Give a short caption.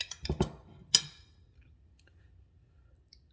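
Cutlery clicking and clinking against a plate a dozen or so times as a bite is taken up.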